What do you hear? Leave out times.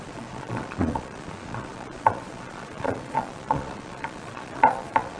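A metal hand tool prying and scraping old rope gasket out of the channel of a metal wood-furnace door: irregular light taps and scrapes, some with a short metallic ring.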